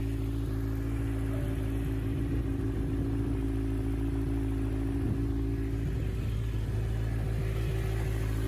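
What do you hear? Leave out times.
Customised Yamaha XJR1300's air-cooled inline-four engine idling steadily.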